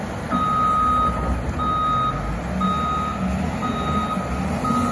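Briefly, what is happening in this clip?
Cat 950M wheel loader's diesel engine working.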